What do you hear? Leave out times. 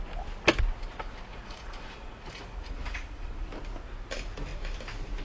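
Scattered light clicks and knocks of hands handling parts and fitting panels.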